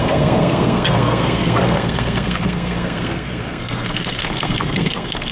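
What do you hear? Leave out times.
Chairlift machinery running.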